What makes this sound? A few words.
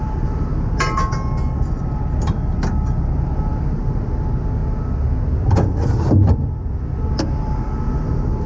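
tools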